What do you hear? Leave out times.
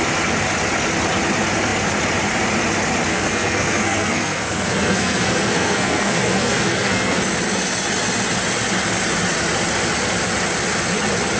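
Sawmill band saw running steadily under its drive engine, the blade cutting lengthwise through a bayur (Pterospermum javanicum) log.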